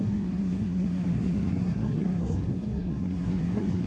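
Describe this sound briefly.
Steady, loud low machinery drone, a constant hum like running engines or generators.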